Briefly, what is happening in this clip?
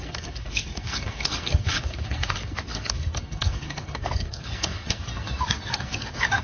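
Irregular crunching clicks of a golden snub-nosed monkey chewing food at close range, over a steady low rumble.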